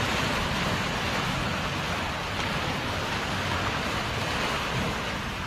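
Sea waves surging and washing over a rocky shore ledge, a steady rush of surf, with wind on the microphone.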